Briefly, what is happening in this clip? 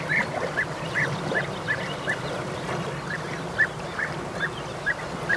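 European bee-eaters calling.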